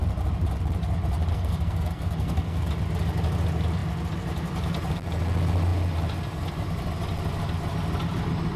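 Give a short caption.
Drag race car engines at full throttle: two hard runs, each a loud engine note wavering and climbing through gear changes.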